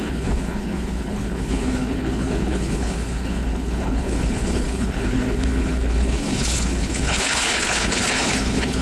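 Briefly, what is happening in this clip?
SANY SY215C excavator's diesel engine running steadily under working load, heard from inside the cab.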